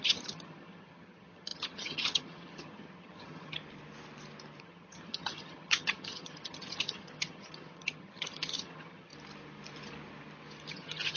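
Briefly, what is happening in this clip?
Clusters of soft rustles and clicks from a person signing in American Sign Language, his hands and arms moving against his shirt, over a low steady hum.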